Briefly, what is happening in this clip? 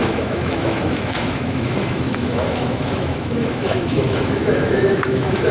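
Horse cantering on the left lead over sand arena footing, its hoofbeats under a background of talking voices.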